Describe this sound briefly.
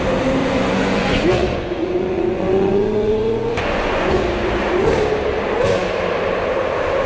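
Lamborghini Aventador SV Roadster's naturally aspirated V12 running through an aftermarket Brilliant exhaust under hard acceleration. Its pitch climbs in long pulls and drops back at each gear change, several times over.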